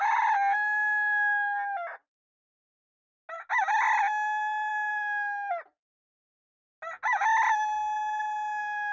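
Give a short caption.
Rooster crowing.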